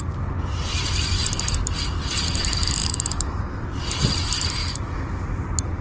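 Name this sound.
fishing reel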